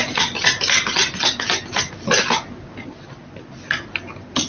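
A deck of tarot cards being shuffled in the hands: a quick run of card clicks, about five a second, that stops about two and a half seconds in. A few single light clicks follow near the end as a card is drawn from the deck.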